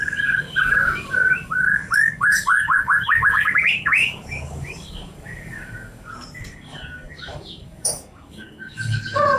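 White-rumped shama (murai batu) singing. It opens with a held trilling phrase, then gives a loud, fast run of falling whistled notes about two to four seconds in. Quieter, varied notes follow, and another trill comes near the end.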